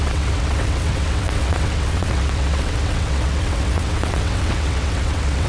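Steady hiss and low electrical hum of an old film soundtrack in a gap in the narration, with a few faint crackling clicks.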